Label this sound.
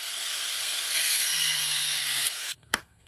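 angle grinder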